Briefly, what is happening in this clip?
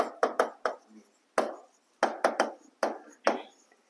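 A stylus tapping on the glass of an interactive touchscreen board while words are written: about a dozen short, sharp taps at irregular intervals.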